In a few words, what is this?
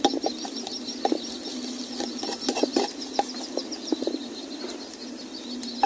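frying pan sizzle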